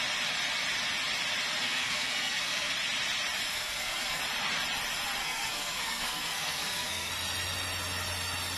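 Sawmill band saw running and ripping lengthwise through a keruing plank, a steady hissing cut. About six and a half seconds in, a lower steady hum joins it.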